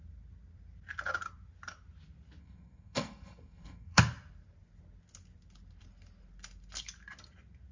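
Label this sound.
hand mixer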